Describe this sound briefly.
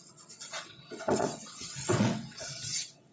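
Pencil and hand rubbing and brushing across a sheet of drawing paper in several short strokes.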